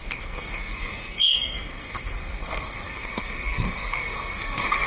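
Swimming-pool water sloshing and lapping around a GoPro held at the surface. There are a few sharp slaps, and a brief high squeak about a second in.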